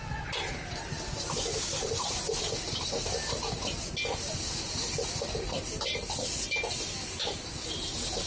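Gobi fried rice sizzling in a wok, with a metal ladle scraping and knocking against the wok many times as the rice is stirred.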